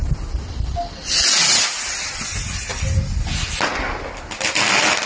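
Fireworks going off: a loud hiss about one and a half seconds in, a single sharp crack a little before four seconds in, then another shorter stretch of hissing.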